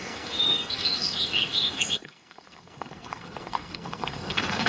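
Birds chirping over a faint outdoor ambience, cut off suddenly about halfway through. After a brief silence, the hoofbeats of a group of ridden horses on dry ground fade in and grow louder.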